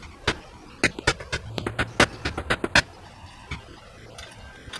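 A hammer striking a star-nut setting tool in a mountain-bike fork's steerer tube. About nine sharp knocks come in the first three seconds, three of them loudest, driving the star nut down into the tube.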